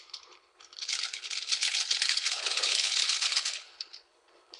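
A plastic packet crinkling as it is handled, a dense crackle lasting about three seconds from a little under a second in, with a few light clicks and taps before it.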